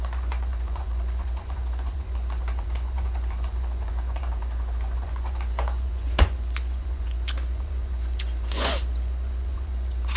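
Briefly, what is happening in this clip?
Sparse small clicks and taps over a steady low hum.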